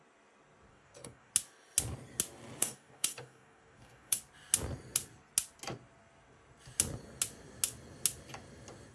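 Gas stove burner's electric spark igniter clicking repeatedly, about fifteen sharp clicks in three groups, with a soft rushing of gas between them. The burner lights near the end.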